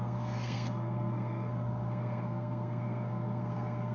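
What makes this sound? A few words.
air compressor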